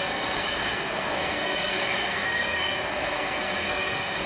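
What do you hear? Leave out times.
Amtrak Regional train's coaches passing at speed close by.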